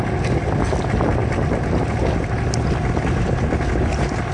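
A small boat's motor running steadily as it moves through the water, with a low hum under a wash of water noise and wind on the microphone.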